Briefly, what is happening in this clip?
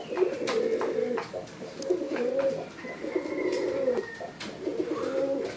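Several domestic fantail pigeons cooing, one low warbling coo after another with hardly a break, and faint scattered clicks among them.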